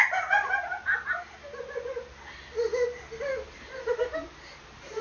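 Several people laughing and giggling. A loud, high burst comes at the start, followed by a string of short laughing syllables.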